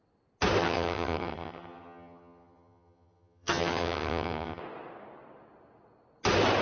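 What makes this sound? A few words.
revolver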